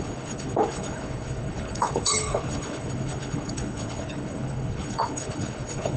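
Occasional light knocks and clinks of hands and fingers against a glass mixing bowl while rice-flour dough is mixed by hand. The loudest is a ringing clink a little over two seconds in.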